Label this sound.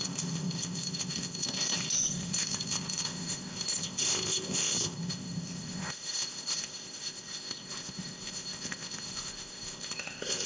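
hand tools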